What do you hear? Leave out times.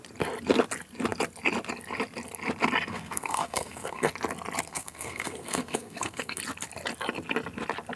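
Close-miked biting and chewing of a kielbasa sausage: a steady run of small, irregular mouth sounds.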